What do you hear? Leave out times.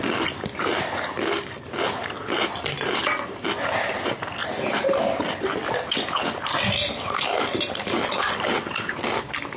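Close-miked eating sounds: crisp crunching bites into raw bell pepper and wet chewing, with frequent sharp clicks of forks on plates.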